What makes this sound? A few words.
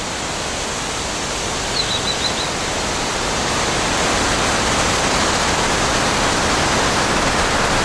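ambient noise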